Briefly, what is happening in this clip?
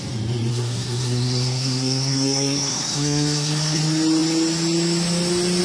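Big single-turbo Toyota Supra engine running hard on a chassis dyno.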